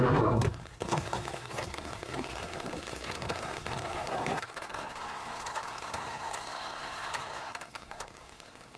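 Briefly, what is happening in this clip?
Steady rain falling.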